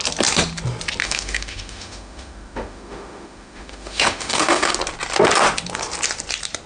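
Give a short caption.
Plastic packing and tape being peeled off and crumpled by hand: irregular crinkles and short rips.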